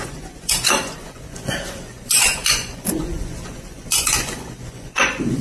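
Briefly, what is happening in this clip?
Metal spoon clinking against a glass bowl and a ceramic serving dish while spooning out bean salad: about six separate sharp clinks with short pauses between them.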